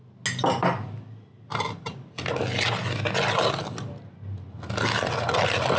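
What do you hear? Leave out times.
Metal spoon stirring a gritty mix of chocolate drink powder, flour, sugar and water in a stainless steel pot.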